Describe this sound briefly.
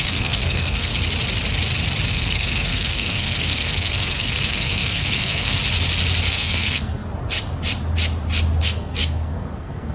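ANNAX flip-dot display panel with its small magnetic discs flipping over continuously as text scrolls across it: a dense, steady mechanical clatter.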